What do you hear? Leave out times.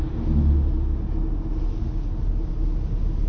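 Steady low rumble of a Honda car's engine and tyres heard from inside the cabin while driving, with a few faint light clicks in the later part.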